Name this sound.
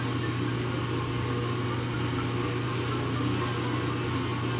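machine hum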